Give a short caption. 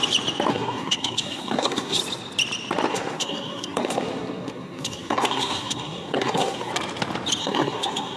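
Tennis rally on a hard court.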